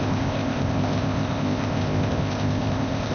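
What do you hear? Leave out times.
John Deere 1188 combine harvester running steadily under load while cutting and threshing wheat: a continuous engine and threshing-drum drone with a strong low hum.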